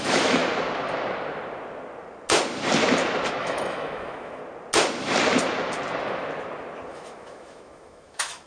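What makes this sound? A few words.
rifle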